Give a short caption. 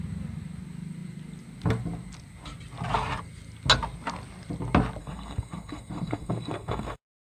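A hand squishing and stirring thick egg-and-flour batter in a stainless steel bowl: irregular wet squelches and slaps with sharp little clicks against the metal.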